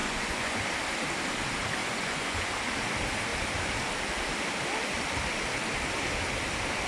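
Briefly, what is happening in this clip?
Small woodland stream rippling and splashing over rocks in a steady rush of water.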